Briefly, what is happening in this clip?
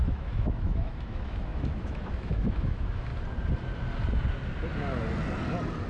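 Wind noise on the microphone of a camera on a moving bicycle, with road traffic swelling and fading as it passes a few times.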